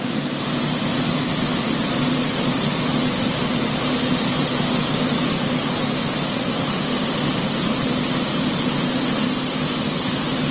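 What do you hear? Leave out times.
Diesel engines of heavy quarry machinery, a wheeled forklift loader and an excavator, running steadily: an even engine hum with a strong hiss over it, unchanged throughout.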